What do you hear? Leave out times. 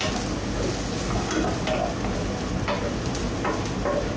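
Chicken rice frying and sizzling in a frying pan, with about nine sharp metal knocks spread irregularly through it as the rice is stirred with a spoon and the pan is tossed.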